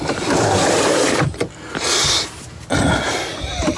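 Rustling and handling noises as a person shifts about in bed holding the phone, with a brief hissing slide about two seconds in.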